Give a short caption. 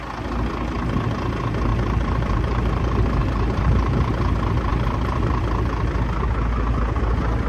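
1998 Ford LT9513 dump truck's 10.5-litre inline-six diesel idling steadily.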